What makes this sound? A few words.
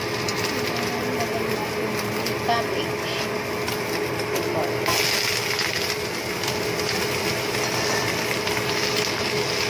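stir-frying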